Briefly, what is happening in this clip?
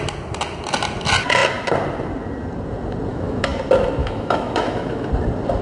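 Scattered plastic clicks and taps as toy fruit pieces and a plastic toy knife are handled on a plastic cutting board and wooden table, with the scrape of velcro-joined toy fruit halves being cut apart.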